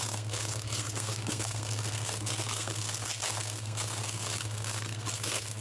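Packaging crinkling and rustling in a steady run of small crackles as an item is handled and taken out of it by hand, over a steady low hum.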